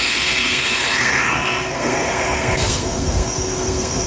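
Compressed air hissing out of the spindle of a Felder Profit H08 CNC router while its pneumatic tool clamp is released. The hiss is loud for the first two seconds, then drops to a lower steady hiss, with a sharp click and a short burst of air about three seconds in.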